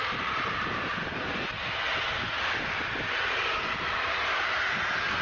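Natural gas compressor station blowdown: high-pressure gas venting from the station in a steady, loud hissing rush like a jet.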